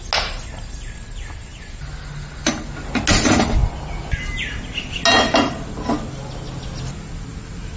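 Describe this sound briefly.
Kitchen handling noises: several sharp knocks and clinks of cookware and food on a wooden chopping board and a stovetop pan.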